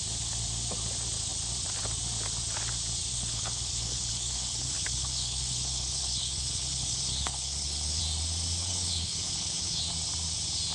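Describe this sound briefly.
A chorus of insects calling.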